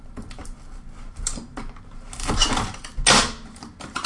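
A knife slitting the wrap and seal on a cardboard hockey card box, heard as scattered light clicks and scrapes of blade on plastic and cardboard. A louder, sharp sound comes a little past three seconds in as the seal gives.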